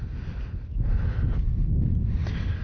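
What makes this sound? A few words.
wind noise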